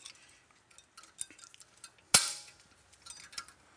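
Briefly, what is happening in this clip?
Three sharp metallic clicks of a hand tool and parts at a car's rear brake caliper being taken apart, the last one ringing briefly.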